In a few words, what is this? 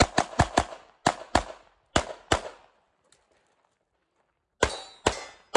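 pistol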